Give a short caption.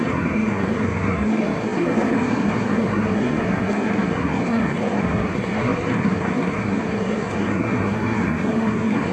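M106 mortar carrier's engine running as the tracked vehicle drives.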